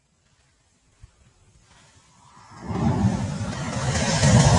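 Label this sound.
match-head fire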